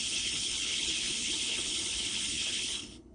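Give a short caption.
Electric pressure cooker's steam-release valve venting a steady hiss of steam under a small cover: a manual pressure release after the cooking cycle has finished.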